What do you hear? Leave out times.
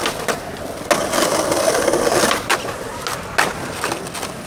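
Skateboard wheels rolling over concrete paving with a steady hiss, cut by a series of sharp clacks as the board's tail pops and the deck and trucks slap back down on landing.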